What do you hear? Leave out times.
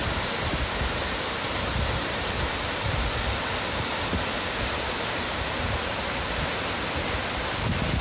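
Steady, loud rush of a four-tier waterfall, about 40 m high, pouring over rock into its plunge pool. A few brief low rumbles rise underneath now and then.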